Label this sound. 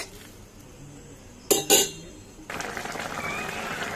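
cooking pot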